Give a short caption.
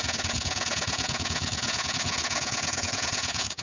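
Sandpaper rubbing hard against the bare metal body of a model ambulance in quick scraping strokes.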